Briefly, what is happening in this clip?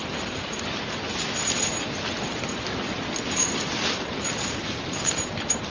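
Footsteps and movement crunching through dry fallen leaves.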